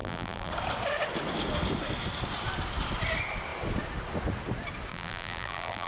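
Wind buffeting the microphone of a moving skater, mixed with the rumble of inline skate wheels rolling on asphalt.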